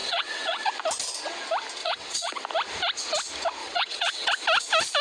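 Guinea pig wheeking, the cavy's excited attention-seeking call: a rapid run of short squeaky whistles, each dipping and hooking back up in pitch, about five a second. The calls thin out briefly around one and a half seconds in.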